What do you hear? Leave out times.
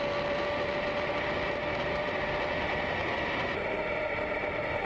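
BMW GS adventure motorcycle running at road speed, heard from a camera mounted on the bike, with heavy wind and tyre noise over the engine.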